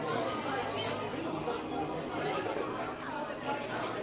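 Indistinct chatter of many people talking at once, with no break.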